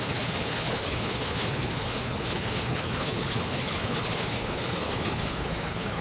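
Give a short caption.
Go-kart engine running continuously at racing speed, heard from on board the kart.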